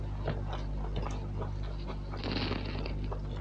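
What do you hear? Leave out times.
Close-up chewing and wet mouth sounds of a man eating soya chunk pulao by hand.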